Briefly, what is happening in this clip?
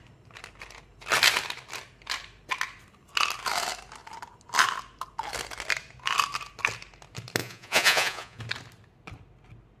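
Hands handling plastic candy packaging and toys: an irregular run of short crinkling, rustling and clacking sounds, with brief quieter gaps between them.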